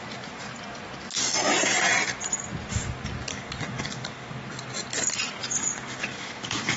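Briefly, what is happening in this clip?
Soft handling sounds of a cardboard shipping box being opened: packing tape peeled and torn from the flaps, with scattered scrapes and taps of fingers and nails on cardboard.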